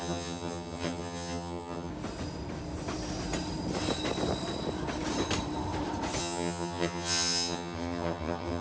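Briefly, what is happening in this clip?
Narrow-gauge passenger train running, heard from the platform between the coaches: wheels clattering and clicking over the rails, with thin high wheel squeal coming and going on the curves. The sound is loud and continuous.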